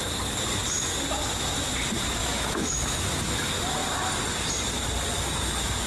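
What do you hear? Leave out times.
Insects in tropical forest, trilling steadily at a high pitch.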